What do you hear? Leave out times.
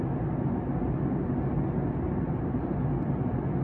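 Airliner cabin noise in flight: a steady, mostly low-pitched rush of jet engines and airflow, unchanging throughout.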